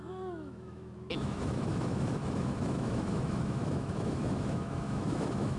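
Yamaha motorcycle engine idling with a steady low hum, then about a second in a sudden cut to the bike being ridden, its engine under a loud rush of wind buffeting the helmet microphone.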